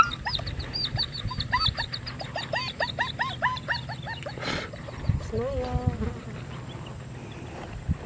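German Shepherd puppy yelping in a rapid run of short, rising, high-pitched yelps, about five a second for about four seconds, followed by a shorter, lower whine.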